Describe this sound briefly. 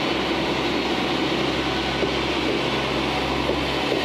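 JNR KiHa 40-series diesel railcars (KiHa 40 and KiHa 47) moving slowly past, their diesel engines running steadily over rail noise.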